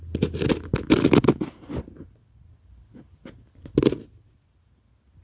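Footsteps crunching and scraping over litter and plastic bottles on a debris-strewn floor, a quick run of crackles for about two seconds, then quiet with one more short crunch about three and a half seconds in.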